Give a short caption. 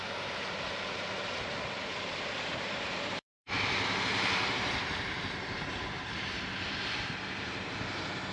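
Versatile 835 four-wheel-drive tractor's diesel engine running steadily under load as it pulls a chisel plow through stubble.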